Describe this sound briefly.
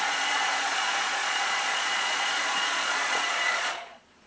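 Revlon One-Step hair dryer and volumizer (hot air brush) running: a steady rush of blown air with a faint high whine from its motor.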